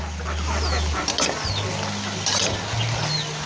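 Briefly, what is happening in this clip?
Frog meat and greens sizzling in a wok as a spatula stir-fries them.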